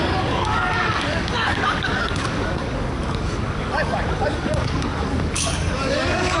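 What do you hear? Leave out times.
Footballers calling and shouting to each other during play.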